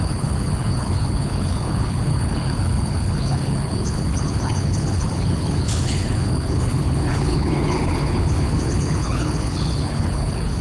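Insects chirring steadily at two high pitches over a low outdoor rumble, with a single sharp click about five and a half seconds in.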